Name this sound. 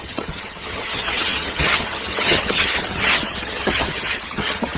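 footsteps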